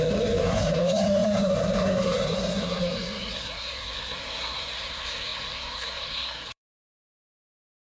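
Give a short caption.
An FPV quadcopter's brushless motors whining.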